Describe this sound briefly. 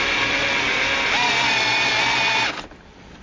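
Cordless drill running a spiral-flute tap into a hole in a steel plate.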